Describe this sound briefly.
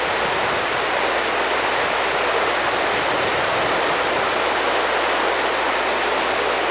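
Creek waterfall and rapids in flood, swollen by heavy overnight rain: a loud, steady rush of white water.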